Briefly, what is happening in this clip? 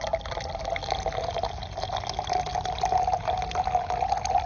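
Hot coffee pouring in a thin stream into a stainless steel thermos, the filling note rising steadily in pitch as the vessel fills.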